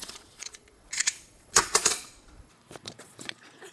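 Handling noise on a cutting mat: a few sharp clicks and knocks, loudest a little under two seconds in, as a plastic snap-off utility knife is set down and the paper template and workpiece are moved about.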